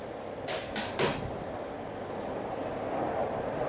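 Three short, sharp clicks and knocks close together about a second in, from things being handled on a tabletop, over a steady low background rumble.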